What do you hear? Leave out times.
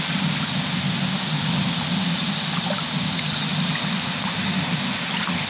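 Steady ambience of shallow water lapping and trickling, with a low steady hum underneath and a few faint scattered clicks.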